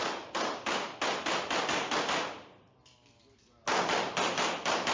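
Pistol fired in rapid strings at an indoor range, each shot echoing off the walls. A quick run of about eight shots, roughly three a second, is followed by a pause of about a second and a half, then another rapid string of shots near the end.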